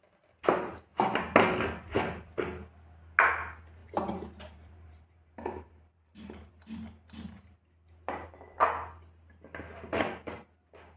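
Plastic knocks and clinks from handling a homemade PVC-pipe and plastic-bottle spray-powered gun: a dozen or so sharp knocks at irregular spacing, some briefly ringing, over a low steady hum.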